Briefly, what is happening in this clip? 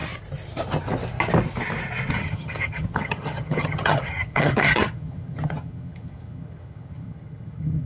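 Packaging and parts being handled by hand, with scraping, rustling and sharp clicks coming in irregular bursts.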